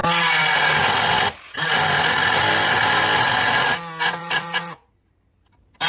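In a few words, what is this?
reciprocating saw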